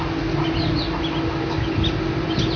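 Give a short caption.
Ducklings peeping, with many short high cheeps over a steady low hum.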